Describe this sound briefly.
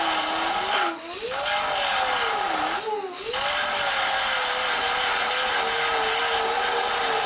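Electric angle grinder cutting steel, its whine sagging and wavering as the disc bites.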